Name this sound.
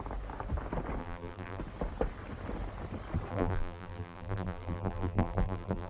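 horse hooves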